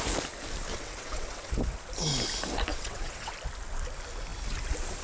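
Wind buffeting the microphone over the flow of a small river. A few short knocks and splashes come about a third of a second in and again around two seconds in, as a brown trout is handled in a landing net at the water's edge.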